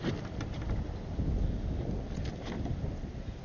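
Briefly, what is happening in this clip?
Wind rumbling on the microphone, with a few short splashes and knocks as a hooked largemouth bass is landed at a kayak.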